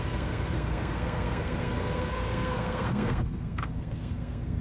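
BMW X1 power panoramic sunroof's electric motor whining steadily as the glass panel slides. It stops with a thunk about three seconds in.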